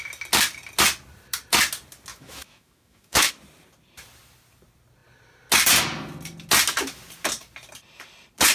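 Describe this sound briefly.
Gas airsoft pistol firing irregular single shots, some in quick runs, with BBs clattering against plastic bowling-pin targets and knocking some of them off plastic shelving.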